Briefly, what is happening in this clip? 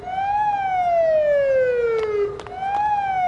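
Ambulance siren: a fast warbling yelp.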